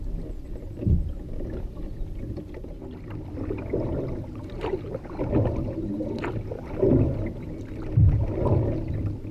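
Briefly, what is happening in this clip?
Canoe paddling.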